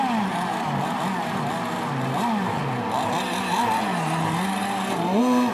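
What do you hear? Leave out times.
Several gasoline two-stroke RC racing monohull boats running at full throttle, their engine pitch rising and falling as they pass, overlapping one another.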